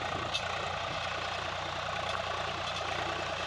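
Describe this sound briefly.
Swaraj 843 tractor's three-cylinder diesel engine running steadily under load while it pulls a disc plough through hard, dry soil.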